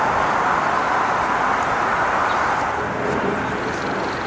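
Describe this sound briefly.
Steady outdoor background noise.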